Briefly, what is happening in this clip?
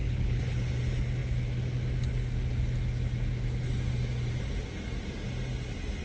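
Car cabin noise while driving on a snow-covered road.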